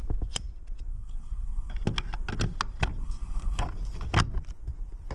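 A series of sharp plastic clicks and knocks as a blue 240 V hook-up plug is pushed into the van's mains inlet and its flip-up cover is handled, over a steady low rumble.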